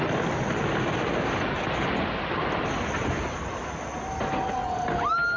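Fireworks display: a dense, continuous rumble of many shells bursting, thick with cracks and booms. A couple of steady whistling tones join near the end.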